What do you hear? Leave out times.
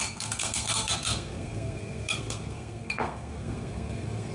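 Wire whisk beating the wet batter ingredients (egg, oil, milk, buttermilk and vanilla) in a ceramic bowl.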